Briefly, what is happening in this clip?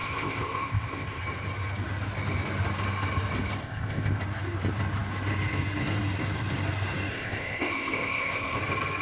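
Wood lathe running with a steady low hum and a whine that drifts slightly in pitch, while a hand-held steel scraping tool cuts into the spinning wooden spindle with a continuous rasping of cutting, swelling and easing as the tool is pressed in.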